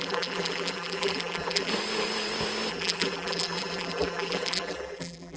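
NutriBullet personal blender running, blending a cup of fruit with a steady motor noise and a thin high whine. It winds down and stops about four and a half seconds in.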